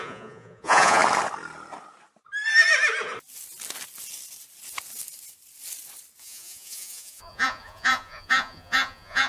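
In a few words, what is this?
goose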